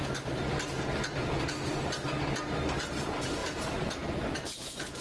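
Metal-press workshop machinery running with a continuous clatter of many short knocks, over a steady low hum that fades after the first second.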